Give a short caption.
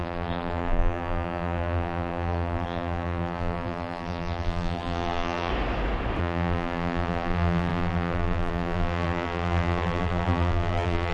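A diesel-hauled intermodal container freight train passing close by on curved track.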